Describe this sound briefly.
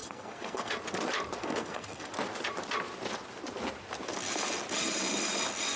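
Sailboat cockpit sheet winch clicking in several bursts of rapid ratcheting as a sheet is hauled in during a tack, over wind and water noise.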